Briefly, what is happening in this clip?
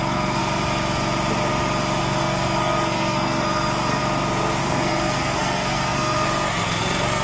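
The small engine of a towable backhoe running steadily.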